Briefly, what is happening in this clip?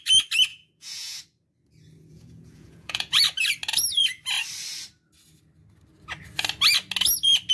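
Common myna singing in bursts.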